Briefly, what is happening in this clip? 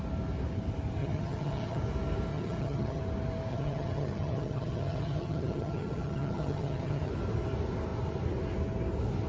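Jet aircraft running steadily: a constant rushing noise with a steady high whine.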